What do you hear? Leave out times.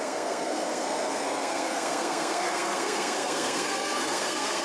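A steady hissing noise swell that grows louder throughout: a white-noise riser effect in the soundtrack, building toward a transition.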